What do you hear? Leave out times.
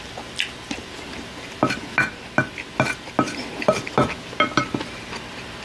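Wooden spoon tapping and scraping on a ceramic plate as fried rice is scooped up, with soft chewing in between.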